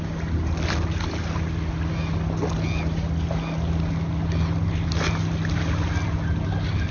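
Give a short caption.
Motorboat engine running with a steady low hum, along with water and wind noise.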